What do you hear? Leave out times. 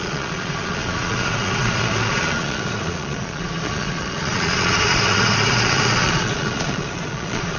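Ford F-350's 7.3-litre Powerstroke turbo-diesel V8 running steadily while the truck is driven, heard from inside the cab.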